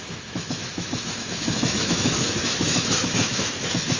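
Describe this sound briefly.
Heavy freight train of loaded open-top gondola wagons rolling past at speed: a loud, continuous rush of steel wheels on rail with a rapid clickety-clack of wheelsets over the rail joints, swelling and easing as the wagons go by.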